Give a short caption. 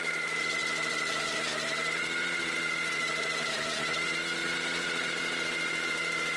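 Ventrac 4520Z tractor engine running hard, driving a stump grinder wheel that chews into a tree stump.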